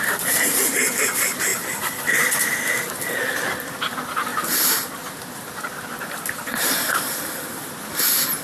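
A dog sniffing and snuffling with its nose down, faint, with two louder breathy snorts about five and eight seconds in.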